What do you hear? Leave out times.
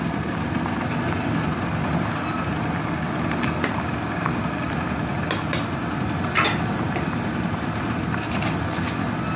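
Soup boiling hard in a ceramic pot over a lit gas burner, a steady rushing bubbling noise. Over it come a few sharp clinks of crockery or metal against the ceramic pot.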